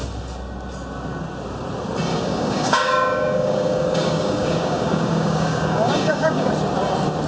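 A procession gong struck twice, about three seconds apart, each stroke ringing on. Underneath are street chatter and a steady engine drone that grows louder in the second half.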